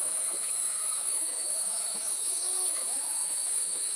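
Forest ambience: a steady, high-pitched insect drone with several birds calling over it in short, curving notes.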